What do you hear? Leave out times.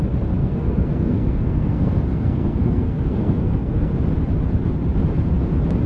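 Motorcycle riding at road speed: steady wind rushing over the microphone, with the bike's engine running underneath.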